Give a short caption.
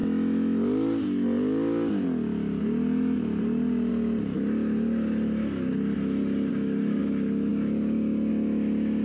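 Can-Am Renegade XMR 1000 ATV's V-twin engine, fitted with RJWC dual exhausts and a Monster Tune, running hard under way. Its pitch dips and climbs back several times as the throttle is let off and opened again.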